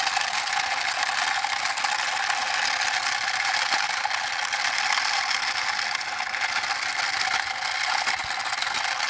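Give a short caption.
Toy helicopter pushed by hand along a rough concrete wall, its wheels and geared rotor mechanism making a steady rattling whir.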